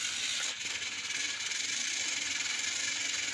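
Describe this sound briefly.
Small electric motors and plastic gears of battery-powered toy trains whirring steadily, with a rattling, clicking gear noise, as the engines push against each other on plastic track.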